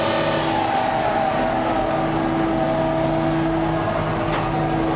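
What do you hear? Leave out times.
Piling rig's diesel engine and hydraulic power pack running steadily, heard from inside the operator's cab.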